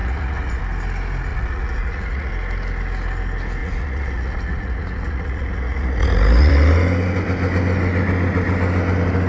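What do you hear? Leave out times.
A large four-wheel-drive tractor's diesel engine running under load as it pulls a mounted reversible plough through the soil.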